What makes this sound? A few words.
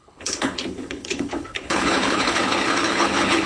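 lathe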